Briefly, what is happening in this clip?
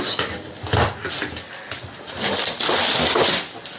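Hand-pump pressure sprayer being pumped up.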